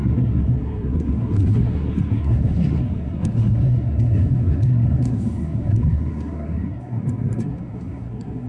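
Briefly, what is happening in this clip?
Car driving: steady low rumble of engine and road noise, with a few brief clicks.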